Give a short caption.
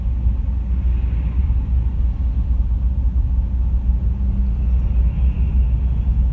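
Car engine idling while stopped in traffic, heard inside the cabin as a steady low rumble. A faint higher tone comes and goes a couple of times.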